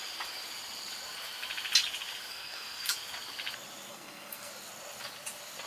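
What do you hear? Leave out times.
Insects, crickets by their sound, chirping and trilling steadily in high thin tones.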